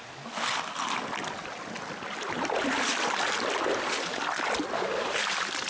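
Boots wading and splashing through shallow river water and over wet gravel, a run of uneven sloshing steps that is loudest through the middle of the stretch.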